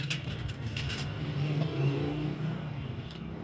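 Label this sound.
hum and cutlery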